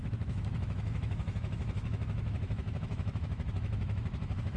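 Off-road vehicle's engine running steadily at an even speed, heard up close from on board.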